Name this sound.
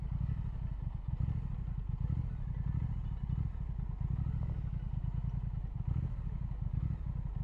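motorcycle engine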